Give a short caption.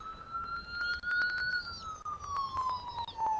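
Siren wailing, its pitch rising and falling slowly in about four long sweeps, the last one fainter. A few short, high chirping calls from a bird come over it.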